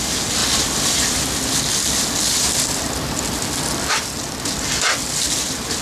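Plastic spreader scraping and smearing fairing compound along the edge of a fiberglass panel, a steady crackly scraping with two sharp clicks about three and a half and four and a half seconds in.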